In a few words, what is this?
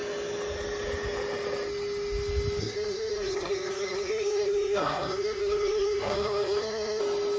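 RC car motor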